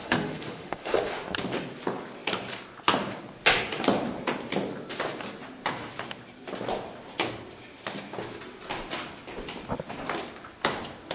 Nocé, France - Manoir de Courboyer
Enregistrements de pas dans les escaliers du manoir, Zoom H6